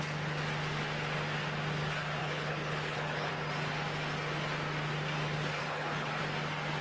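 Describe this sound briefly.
Scrap metal shredding plant machinery running: a steady motor hum under a dense, continuous grinding noise.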